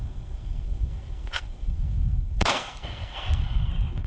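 A single handgun shot about two-thirds of the way in, sharp and sudden, with a short echo trailing after it.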